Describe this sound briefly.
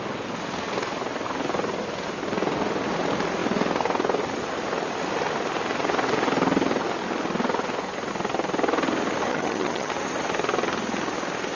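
V-22 Osprey tiltrotors running at close range as they hover and lift off.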